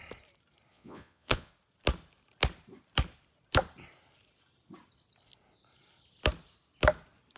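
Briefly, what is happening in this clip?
A wooden mallet strikes the spine of a carbon-steel bushcraft knife, batoning it into a log.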